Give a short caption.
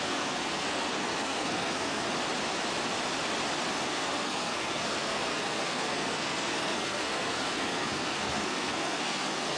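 Loud, steady rush of a high, heavy-flowing waterfall pouring down a rock cliff into the gorge below.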